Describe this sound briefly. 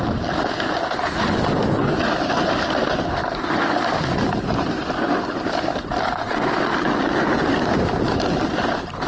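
Wind rushing over the camera microphone during a snowboard descent, together with the board sliding and scraping over the snow, rising and falling as the rider turns.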